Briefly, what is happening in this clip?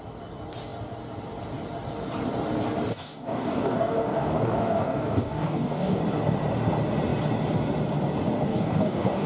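Container freight train passing: a steady engine drone over the noise of rolling wagons.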